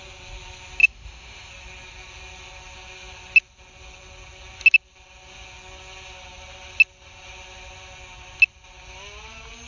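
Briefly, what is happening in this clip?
Small quadcopter drone's motors and propellers whining steadily.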